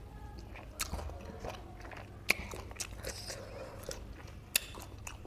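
Close-miked chewing of juicy citrus fruit: wet mouth sounds with a few sharp smacks and clicks.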